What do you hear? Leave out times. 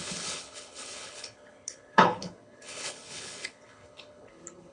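Thin plastic food bags rustling and crinkling as pastries are bagged by hand, with irregular knocks and clatters of a plastic container and tray against a wooden table.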